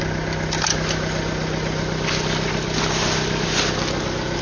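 An engine idling steadily, with a few soft rustles in the grass.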